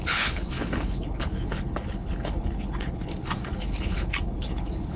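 A person chewing a mouthful of food close to the microphone, with soft, irregular mouth clicks and smacks over a low, steady rumble.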